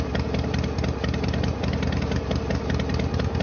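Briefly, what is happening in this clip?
Engine idling steadily with a low, even chug that does not change in speed or loudness, typical of a tractor engine sound.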